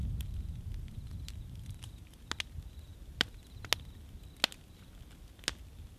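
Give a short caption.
A large wood fire crackling, with sharp irregular pops and snaps throughout.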